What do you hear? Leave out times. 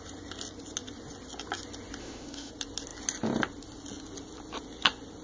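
Light scattered clicks, taps and rustles of a hamster scrabbling over cardboard boxes and plastic toy furniture.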